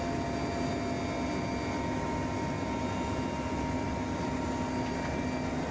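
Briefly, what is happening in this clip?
Military helicopter in flight heard from inside the cockpit: a steady drone of turbine engines and rotor with a constant high whine.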